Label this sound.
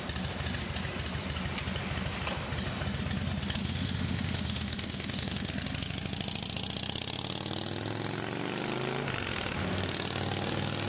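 motorcycle engine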